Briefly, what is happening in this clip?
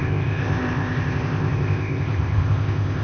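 Yamaha Venture snowmobile engine running at a steady speed during a ride. Its pitch dips briefly and rises again several times.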